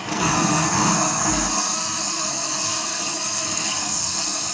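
Siemens EQ500 espresso machine blowing steam through its milk system in the cleaning cycle: a steady hiss that starts just after the opening, with a low pulsing from the machine during the first two seconds.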